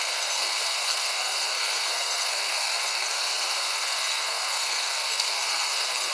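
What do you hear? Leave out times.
Heavy rain falling steadily: an even, high hiss that does not change.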